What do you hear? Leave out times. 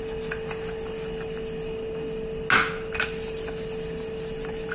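Wooden rolling pin rolling out roti dough on a floured countertop: scattered light clicks and knocks of the pin against the surface.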